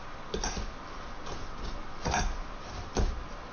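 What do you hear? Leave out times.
A metal fork stirring dry crushed graham cracker crumbs in a glass bowl: the crumbs scrape and rustle, and the fork clinks and taps against the glass at irregular moments.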